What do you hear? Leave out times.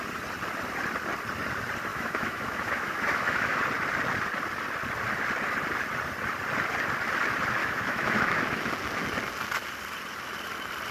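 Motorcycle on the move: wind rushing over the microphone, with the engine's steady low hum underneath.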